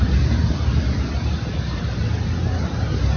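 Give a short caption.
Steady city street traffic noise on wet roads: a low rumble of passing vehicles with an even hiss of tyres and rain over it.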